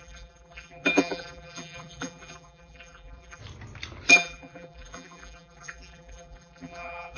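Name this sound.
ladle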